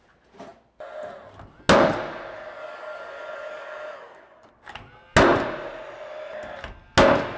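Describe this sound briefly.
Cordless 16-gauge angled finish nailer firing nails into wood trim: three sharp shots.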